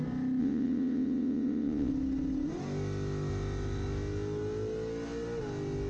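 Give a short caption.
Drag-racing car's engine heard loud from inside the cabin.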